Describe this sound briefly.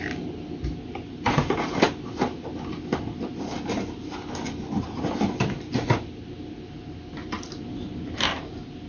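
Masking tape and plastic model-kit parts being handled: scattered light clicks, taps and rustles.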